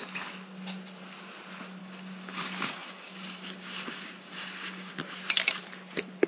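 Soft rustling of clothing and brush as binoculars and a compound bow are handled, with a quick cluster of sharp clicks about five and a half seconds in and a couple of knocks just after, over a faint steady low hum.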